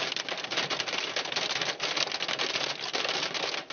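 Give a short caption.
Heavy rain and hail from a severe thunderstorm falling steadily: a dense, unbroken patter of countless small impacts.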